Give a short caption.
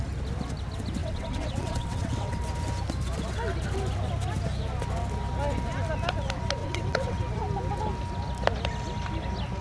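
Horse cantering on a sand arena, its hoofbeats faint under distant voices and outdoor ambience.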